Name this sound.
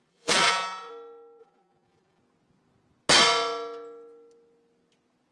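gunshot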